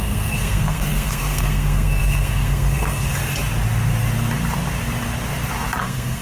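Cardboard phone box and its inner tray being handled: a few light taps and one sharper knock about five and a half seconds in, over a steady low hum.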